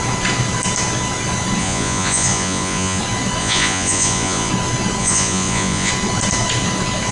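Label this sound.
mouse click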